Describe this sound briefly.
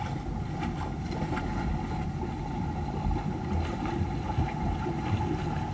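Shallow creek running over stones.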